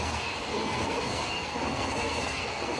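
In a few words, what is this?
freight train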